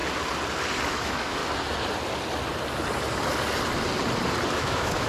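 Ocean surf washing against the rocks of a jetty, a steady rush of noise, with wind blowing on the microphone.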